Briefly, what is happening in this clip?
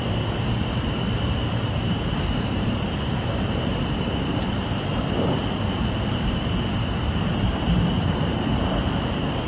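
Crickets and other night insects calling steadily: a continuous high trill with a faster pulsing chirp above it, over a low background hum.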